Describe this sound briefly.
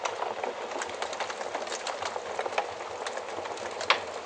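Wood fire crackling in a fireplace, faint.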